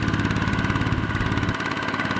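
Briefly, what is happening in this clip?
Two-wheel walking tractor's single-cylinder diesel engine running steadily under load as it pulls a trailer of rice sacks through deep paddy mud.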